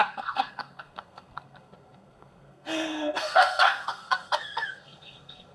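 A man laughing: a run of quick chuckles that dies away about one and a half seconds in, then, after a pause, a louder burst of open-mouthed laughter that trails off.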